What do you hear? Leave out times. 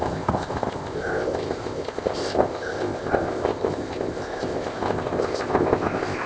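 Wind rushing over the microphone of an e-bike moving along a road.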